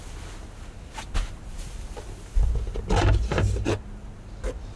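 A bench-seat cushion and wooden lid panel being handled and lifted out: light rustling with a couple of small knocks, then a low thud and a cluster of wooden clunks about three seconds in.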